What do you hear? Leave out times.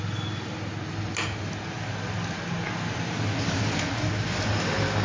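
Small metal clicks and scrapes of a screwdriver driving screws into a Honda Activa scooter's carburetor body.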